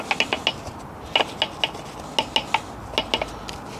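A detail brush knocking and clicking against the spokes and caliper of an alloy wheel as it is worked around them: sharp, ringing clicks in short, irregular runs of two to five.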